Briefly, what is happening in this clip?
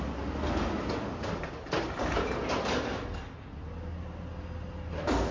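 Garbage truck's diesel engine running, with repeated sharp knocks and bangs.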